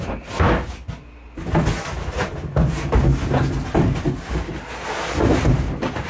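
Items and packaging being handled and set down: a sharp thump about half a second in, then rustling with a run of short knocks and thumps.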